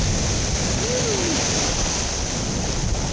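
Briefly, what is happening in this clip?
Storm surf breaking over a seawall.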